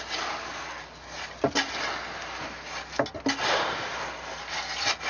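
Wet concrete being dragged along a foundation trench with a concrete rake: an uneven run of scraping and sloshing, with a few sharp knocks.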